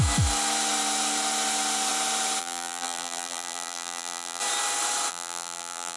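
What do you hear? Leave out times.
Makita UC3541A corded electric chainsaw running at a steady full speed, the bar held clear of the wood.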